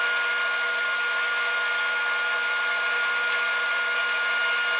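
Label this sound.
band saw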